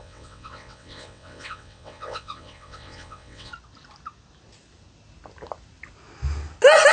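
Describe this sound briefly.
Water being sipped through the spout of a Waatr PureMax 4D purifier bottle: faint, intermittent squeaking and gurgling as the water is drawn through the dense filter cartridge.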